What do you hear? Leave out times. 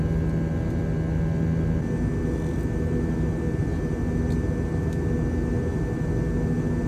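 Airbus A320-200 jet engines running at a steady drone with a low hum.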